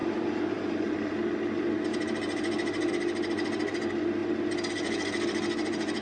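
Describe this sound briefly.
Wood lathe motor running steadily with a wooden blank spinning in the chuck.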